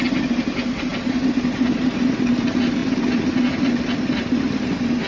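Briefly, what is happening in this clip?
Car engine idling steadily, heard under the open hood, with faint irregular clicks over the hum.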